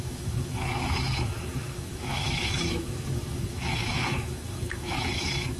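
Maine Coon cat purring very gently: a low steady rumble, with a soft hiss coming back about every second and a half as it breathes.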